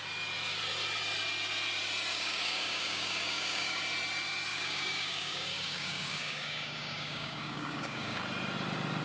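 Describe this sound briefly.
Cummins turbo-diesel pickup engine idling steadily just after a cold start in below-zero temperatures, with the exhaust steaming.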